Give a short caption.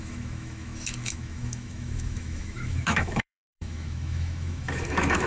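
Handling noise from a spool of monofilament fishing line and a wooden hand reel as line is pulled off and readied for tying.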